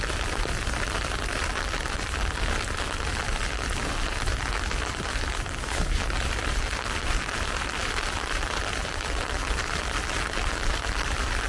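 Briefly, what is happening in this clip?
Steady rain falling, a constant hiss with the fine patter of many drops, over a steady low rumble.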